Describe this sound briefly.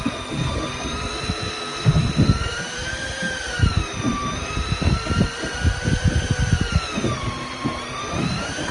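Daiwa Tanacom Bull 1000 electric fishing reel's motor running with a whine.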